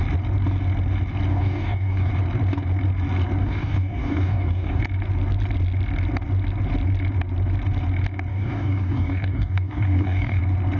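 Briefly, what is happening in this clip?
Loud, steady low rumble of wind buffeting and road vibration on a seat-post-mounted GoPro Hero 2 as the bicycle rolls along.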